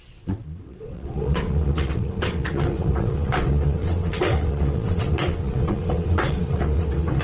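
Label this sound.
washing machine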